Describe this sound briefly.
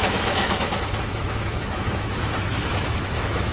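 Engine-driven sawmill machinery running steadily at idle, with no blade in the wood, giving a constant low hum.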